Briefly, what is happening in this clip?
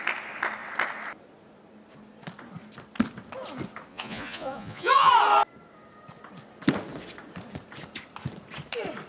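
Table tennis rallies: the ball clicks sharply off the bats and the table in quick runs of strokes. Four short bursts of shouting and cheering fall between points.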